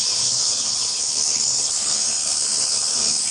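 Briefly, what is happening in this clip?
Automatic TIG welding arc on an aluminum tank's circular seam, burning with a steady buzzing hiss.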